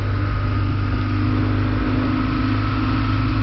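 BMW R1200GS boxer-twin engine running at a steady road speed, heard from the rider's own bike, with an even, unchanging pitch.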